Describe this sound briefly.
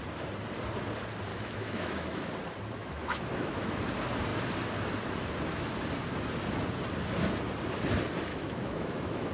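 Sea waves washing and breaking against shoreline rocks, swelling and easing, with wind buffeting the microphone.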